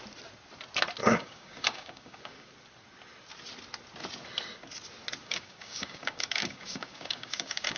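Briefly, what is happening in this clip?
Hand ratchet clicking in quick runs with short pauses, as fasteners on an engine's distributor are worked.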